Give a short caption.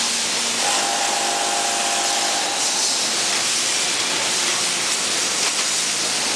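Pasta packaging line running.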